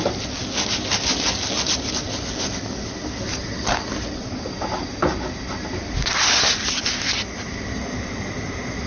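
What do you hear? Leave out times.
Steady hiss of a thin flatbread cooking in a pan on a gas burner.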